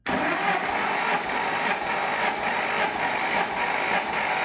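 Starter motor cranking the 6.0-litre V12 of a 2005 Aston Martin DB9 with its spark plugs out and fuel pumps disabled, so the engine spins over without firing. It starts suddenly and runs steadily for about four and a half seconds, the cranking of a compression test.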